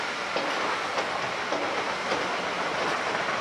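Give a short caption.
Red electric regional multiple-unit trains running past on the line, a steady rush with the wheels clicking over the rail joints.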